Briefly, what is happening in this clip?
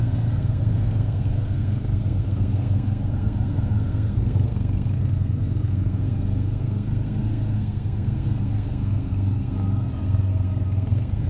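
Quad bike engine running steadily.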